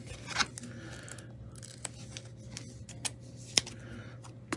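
Hands handling a trading card and its hard plastic card holders: a series of sharp plastic clicks and taps with soft scraping and rustling between them.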